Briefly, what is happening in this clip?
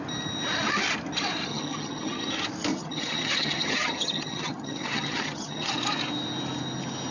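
Traxxas Summit electric RC rock crawler's motor whining in short bursts of throttle as it crawls down a rocky dirt bank, with tyres scraping and crunching over dirt and stones.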